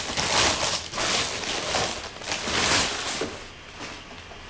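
Thin plastic bag rustling and crinkling in a few uneven stretches as it is handled, dying away about two-thirds of the way through.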